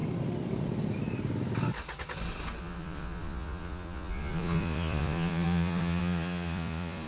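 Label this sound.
road traffic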